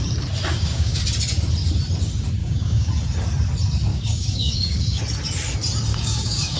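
Outdoor ambience: faint bird chirps and insect noise over a low steady rumble.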